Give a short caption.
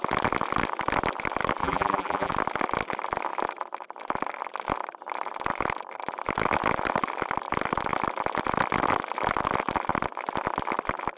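Onboard sound of a JJRC Q76 RC stunt car driving over rough pavement: its electric drive whines steadily under constant rattling and crackling.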